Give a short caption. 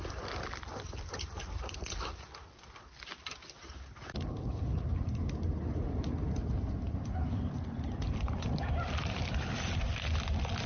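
Dry twigs being handled and snapped.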